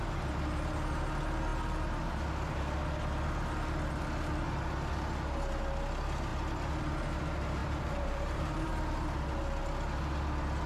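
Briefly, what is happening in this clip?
Universal U650 tractor's four-cylinder diesel engine running steadily under load, heard from inside the cab while it pulls a row-crop cultivator.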